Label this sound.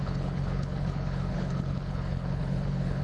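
motorcycle engine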